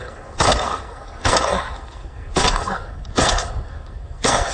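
Five shotgun shots fired in quick succession at ducks flushing from a ditch, spaced about a second apart, each followed by a short rolling echo.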